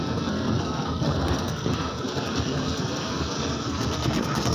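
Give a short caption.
Engine of a moving road vehicle running steadily, heard from on board.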